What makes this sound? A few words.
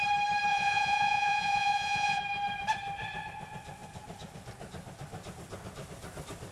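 steam locomotive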